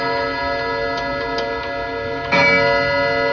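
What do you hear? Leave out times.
Mechanical wall clock striking twelve on its gong rods.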